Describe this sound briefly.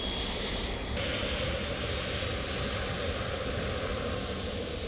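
Jet airliner engines running loud and steady, a dense rush of jet noise.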